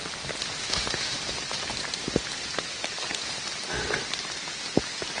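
Steady rain pattering on wet fallen leaves, with many scattered sharp drop hits; two louder ones land about two and four and a half seconds in.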